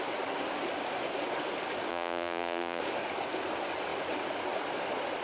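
Brook water running steadily, a soft, even rush.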